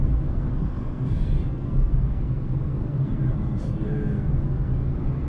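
Steady engine and road noise of a car heard from inside the cabin while driving.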